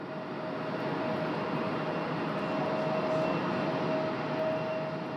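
Jet airliner's engines as the plane flies by: a steady roar with a held whine. It grows louder over the first second, holds, and eases off near the end.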